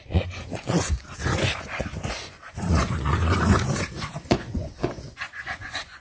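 English Bulldog puppies play-wrestling in a plush dog bed: heavy panting, with irregular scuffling and rustling against the bedding.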